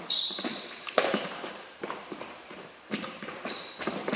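Badminton rally: racket strings striking the shuttlecock about once a second, each hit sharp and echoing in a large sports hall, with short sneaker squeaks and footfalls on the wooden court floor between hits.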